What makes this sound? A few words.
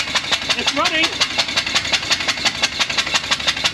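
truck engine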